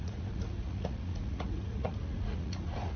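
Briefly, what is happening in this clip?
Hand screwdriver driving a screw into a metal desk bracket: irregular small clicks and ticks.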